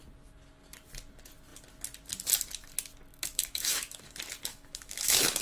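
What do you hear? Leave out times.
Foil wrapper of a baseball card pack crinkling and tearing as it is pulled open by hand: irregular crackles.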